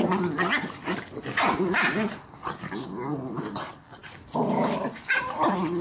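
Dogs growling as they play-fight, in two stretches with a short lull between, broken by a couple of short sharp barks.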